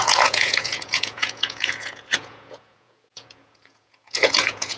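Close-miked biting and chewing of a fresh rice paper roll filled with grilled snakehead fish, rice vermicelli and fresh greens: a run of crisp, crackly crunching, then a pause, then a second short bout near the end.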